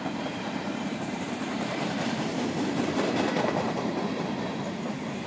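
Freight train of covered hopper cars rolling past close by: a steady, loud rumble with the wheels clattering on the rails.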